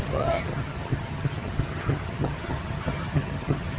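Fell runners' footsteps on a grassy hillside path: faint, quick soft thuds that grow louder as a runner comes up the slope toward the microphone.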